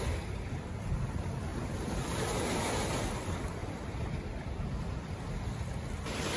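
Wind-driven waves splashing against driftwood and rocks at the water's edge, with wind buffeting the microphone. The splashing surges louder twice, about two and a half seconds in and again around six and a half seconds.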